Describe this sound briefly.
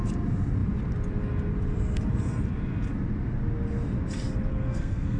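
Steady road and engine noise heard inside the cabin of a car cruising on a highway, a dense low rumble of tyres and engine.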